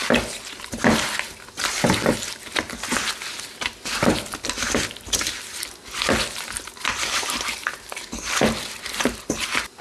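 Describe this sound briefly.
A bare hand tossing thin potato slices with flour in a stainless steel bowl: irregular soft slaps and rustles of the slices, with sharper knocks where they hit the steel.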